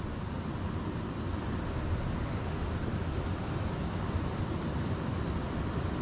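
Steady rushing noise of flowing water in a small ditch, even and unbroken.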